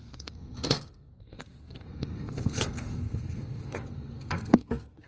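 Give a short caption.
Handling noises as the rear engine lid of a 1966 Volkswagen Beetle is unlatched and lifted: a few clicks and knocks of the latch and metal lid.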